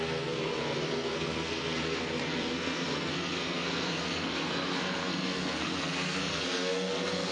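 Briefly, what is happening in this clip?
Several speedway bikes' 500 cc single-cylinder methanol engines racing round a dirt track together, their engine notes rising and falling in pitch as the bikes accelerate and sweep through the bends.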